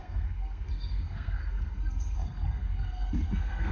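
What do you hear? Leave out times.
Adelaide 3000/3100 class diesel railcar approaching, a low rumble growing louder.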